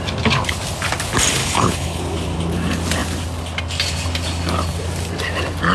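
Cornered bobcat growling and hissing as keepers close in with catch nets, with a sharp knock about a second in. A steady low machine hum runs underneath.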